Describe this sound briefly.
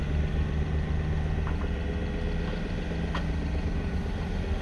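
Komatsu PC55MR-3 midi excavator's diesel engine running under hydraulic load as the upper structure and boom swing, its note shifting with the work.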